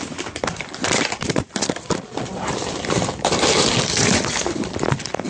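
A camera knocked over and handled: a few sharp knocks about a second in, then rustling and crinkling as it rubs against fabric.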